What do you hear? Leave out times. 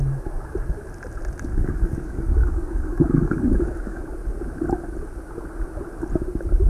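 Sea water sloshing and splashing around a camera held at the surface as small waves wash over it, mostly low and irregular.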